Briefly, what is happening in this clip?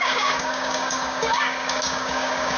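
Hot-air popcorn maker running: a steady fan-and-heater whir with a low hum, and scattered sharp pops as kernels burst inside.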